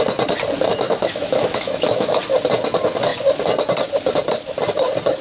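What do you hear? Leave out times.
Fried rice being stirred and tossed in a hot pan, the spatula scraping the pan in quick, irregular strokes over a steady sizzle.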